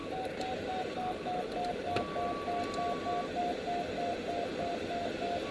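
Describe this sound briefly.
Glider variometer beeping rapidly.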